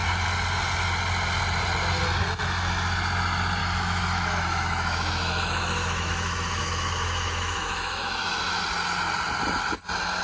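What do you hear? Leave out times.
Farmtrac 60 tractor's diesel engine running steadily while pulling a disc harrow through ploughed soil.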